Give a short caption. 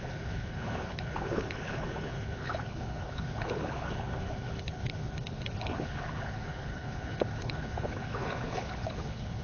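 Water splashing and sloshing in irregular strokes as someone wades, over a steady low rush. A battery electrofishing unit (PDC 8 FET) whines with a steady multi-toned pitch that switches on and off several times as the shocker is triggered.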